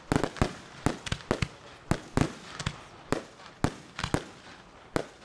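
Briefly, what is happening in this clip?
Professional display fireworks going off: aerial shells and comets bursting in many sharp bangs.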